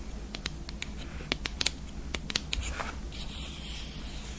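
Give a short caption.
Close-miked ASMR hand sounds: scratching with many small, irregular clicks and taps.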